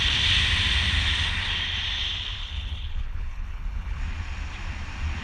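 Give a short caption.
Airflow rushing over the camera microphone during a speedflying flight under a miniwing: a steady windy hiss with a deep buffeting rumble.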